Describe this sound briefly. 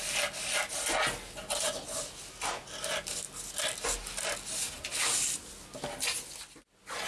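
Scissors cutting through pattern paper and newspaper, a quick run of rasping snips with paper rustling.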